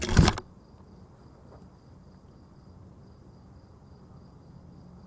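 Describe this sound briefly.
A cricket trills steadily and faintly in the background.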